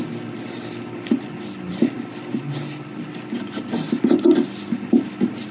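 Silicone spatula stirring and folding thick mashed-potato-and-flour dough in a glass bowl: soft irregular squishing and scraping with light knocks against the glass, the loudest about four and a half seconds in.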